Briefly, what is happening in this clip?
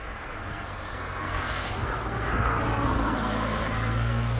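A car passing on a wet road.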